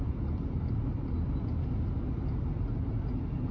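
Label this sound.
engine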